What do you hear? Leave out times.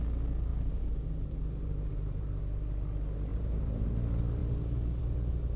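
Single-engine Van's RV light aircraft's piston engine and propeller running at low taxi power.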